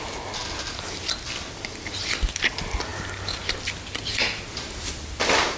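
Knife cutting through hide and meat at a hanging deer carcass's neck: scattered small clicks and crackles, the sharpest about four seconds in. Louder rustling near the end.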